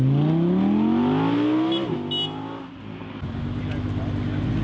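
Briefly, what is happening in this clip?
Mercedes-Benz C63 AMG V8s accelerating hard away from a standstill, the engine note climbing in rising sweeps through the gears and dropping as they pull off. This happens in separate passes, the third another sports car's engine climbing hard.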